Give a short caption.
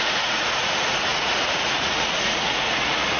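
Boeing 737-800's CFM56-7B jet engines running steadily at low thrust as the airliner taxis past: a loud, even rush with a thin high whine.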